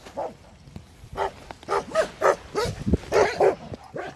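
Dogs barking through a chain-link fence in a quick series of short barks, two to three a second, starting about one and a half seconds in.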